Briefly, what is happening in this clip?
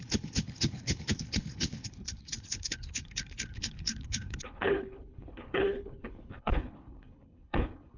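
1874 Camel model Gatling gun firing.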